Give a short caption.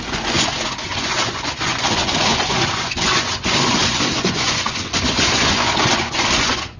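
Aluminium foil crinkling and crackling as it is folded and gathered up by hand.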